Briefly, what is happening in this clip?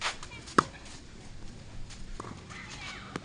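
Tennis balls struck with a Head Extreme MP 2022 racket during a baseline rally.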